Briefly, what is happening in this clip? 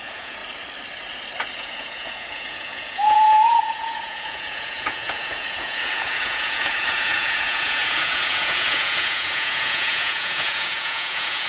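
Steam locomotive drawing closer, its steam hiss growing steadily louder.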